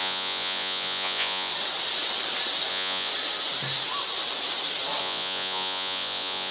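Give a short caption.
A steady, high-pitched chorus of forest insects, its pitch band shifting up and down a few times, with faint scattered ticks and faint distant voices underneath.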